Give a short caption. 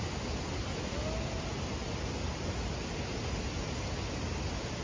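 Steady rushing of a shallow river flowing over rocks and small rapids.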